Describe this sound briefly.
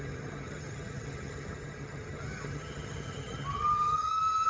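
Steam locomotive approaching with a low rumble.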